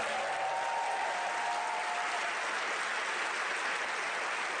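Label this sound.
applause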